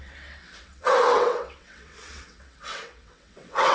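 A person breathing out forcefully in time with the reps of a standing cross toe-touch exercise: a loud puff of breath about a second in and another near the end, with fainter breaths between.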